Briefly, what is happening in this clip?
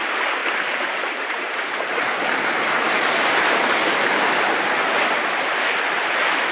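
Small waves breaking and washing up a sandy beach.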